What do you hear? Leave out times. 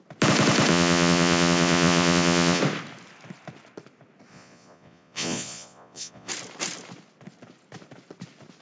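Bursts of rapid sharp cracks or bangs.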